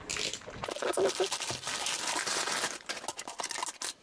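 Plastic poly mailer bag crinkling and rustling as it is handled and pulled open, with irregular crackles and a sharp click near the end.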